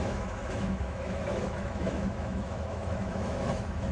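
Steady running rumble of a moving passenger train, heard from inside a sleeper compartment.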